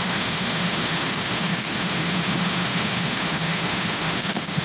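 Steady outdoor background hiss over a faint low hum, with a few small scattered clicks and crackles.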